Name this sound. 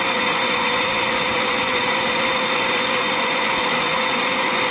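suction motor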